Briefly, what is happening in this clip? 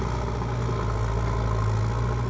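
JCB 3DX backhoe loader's diesel engine running steadily under load while the front loader bucket works.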